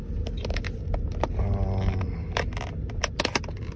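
Clear plastic lid of a takeout food container crackling and clicking as it is pried off, with many sharp snaps throughout. A steady low rumble of the car cabin sits underneath.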